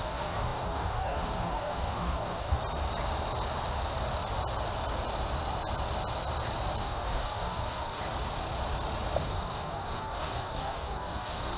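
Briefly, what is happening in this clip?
Steady high buzzing chorus of insects over a low steady rumble.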